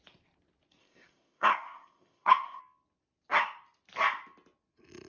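Pomeranian barking: four sharp, short barks about a second apart, then a quieter, lower one near the end.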